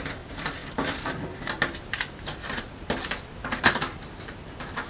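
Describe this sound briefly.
Large cardboard jigsaw pieces handled on a tabletop: irregular light clicks and taps as pieces are picked up and dropped.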